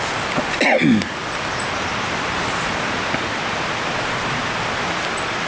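Steady rushing outdoor background noise, with a brief loud sound falling in pitch about half a second in and a few faint, high chirps.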